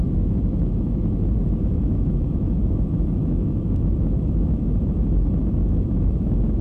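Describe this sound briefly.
Steady low drone of an airliner's engines and rushing air, heard from inside the passenger cabin during the descent to land.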